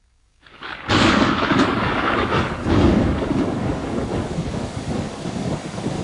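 Thunderstorm: a loud thunderclap breaks in about half a second in, after a moment of silence, and rolls on over heavy rain, swelling again about two and a half seconds in.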